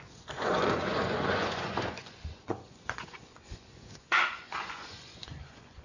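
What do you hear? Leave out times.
Handling noise from a QIDI Q1 Pro 3D printer being shifted and turned on a plywood workbench.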